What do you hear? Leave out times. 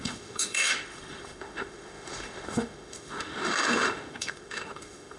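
A metal fork clinking and scraping on a ceramic plate, with chewing.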